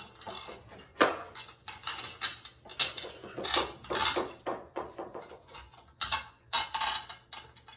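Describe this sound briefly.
Shower valve trim plate being shifted against the tiled wall while its long mounting screws are probed for their holes: many short, irregular metallic scrapes and clicks, some with a brief ring.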